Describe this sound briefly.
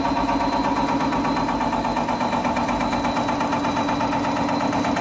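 ZQYM 6320H EUI/EUP injector test bench running a test, its motor-driven cam box working a diesel unit injector in a rapid, steady clatter over a steady high whine.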